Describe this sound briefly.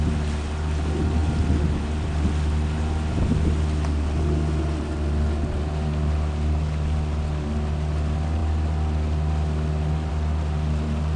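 A motorboat's engine running steadily, heard from on board as a constant low drone, with wind and water noise.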